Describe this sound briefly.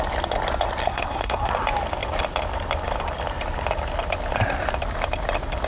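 Irregular light clicking and rustling throughout.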